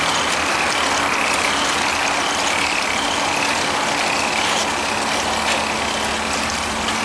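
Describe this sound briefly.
K'nex kinetic sculpture running: its small electric motor hums steadily while its 45 plastic gears turn with a continuous whirring clatter.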